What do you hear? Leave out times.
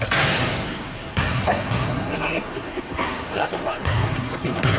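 Basketball bouncing and knocking on an indoor court during play.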